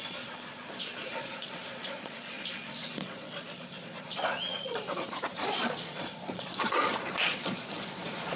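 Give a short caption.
Irregular dry scratching and rasping as a Theraphosa stirmi tarantula rubs its legs over its hairy abdomen, the itch that comes before a molt. The strokes come at uneven intervals.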